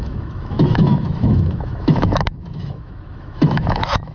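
Small 5-horsepower outboard motor being pull-started, about three short rasping pulls on the recoil starter a second and a half apart, without the engine catching: the kill-switch clip is not fitted, so it won't fire.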